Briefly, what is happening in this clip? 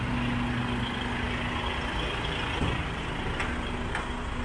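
Diesel engine of a DAF CF85 tractor unit, its Paccar MX straight-six, idling steadily with a low, even hum.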